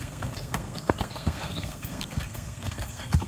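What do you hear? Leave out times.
A horse walking on a dry dirt trail, its hooves clopping at an uneven pace.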